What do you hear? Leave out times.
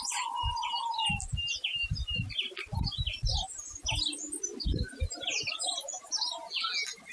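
Small finches chirping and twittering in short bursts, with short low rumbles now and then.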